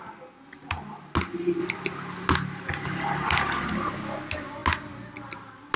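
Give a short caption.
Typing on a computer keyboard: quick, irregular key clicks.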